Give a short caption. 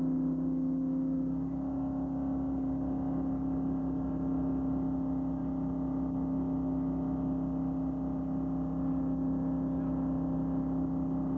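Fishing boat's engine running with a steady, even drone.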